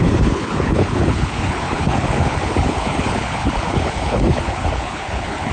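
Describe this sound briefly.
Wind gusting on the microphone over the rush of the sea churned along the side of a moving cruise ship. It starts suddenly a moment in and carries on in uneven gusts.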